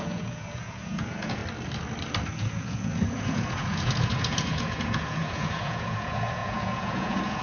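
HO scale model streetcars running on track: a steady low motor hum with scattered clicks of the wheels over the rails. A cluster of clicks comes about four seconds in as a car crosses a turnout, and a faint steady whine joins in about halfway.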